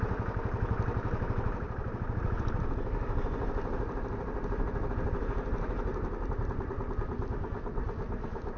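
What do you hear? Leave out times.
Royal Enfield single-cylinder motorcycle engine running while the bike is ridden along the road, picked up by a helmet-mounted camera.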